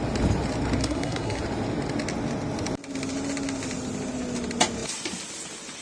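Steady rumble of a coach's engine and road noise heard from inside the passenger cabin. About halfway through it cuts suddenly to a quieter cabin with a steady hum that fades near the end.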